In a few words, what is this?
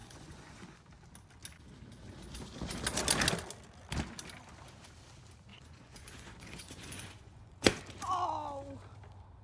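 leaf rustling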